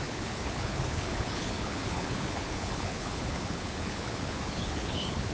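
Steady rushing noise of wind on the microphone, with a fluctuating low rumble, and a few faint short high chirps about midway and near the end.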